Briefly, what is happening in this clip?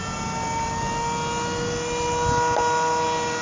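Radio-controlled model airplane's motor and propeller whining steadily in flight.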